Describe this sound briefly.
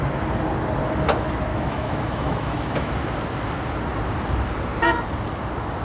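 Steady vehicle and traffic rumble.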